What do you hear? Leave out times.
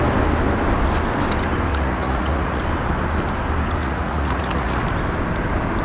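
Steady rushing and rumbling of wind on the camcorder microphone on open water, with no speech over it.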